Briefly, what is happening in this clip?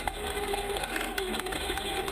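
Engine of a Toyota 1450-class off-road race truck running hard at speed on a dirt road, over steady tyre and wind noise.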